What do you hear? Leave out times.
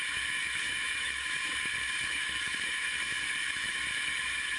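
NASA Mighty Eagle robotic lander's hydrogen-peroxide rocket engine during a flight.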